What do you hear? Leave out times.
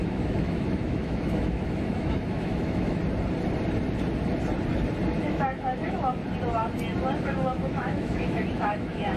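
Cabin noise of a Boeing 777 on its landing rollout: a loud, steady rumble of the GE90 engines and the wheels on the runway.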